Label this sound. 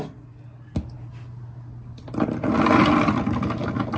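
chickpeas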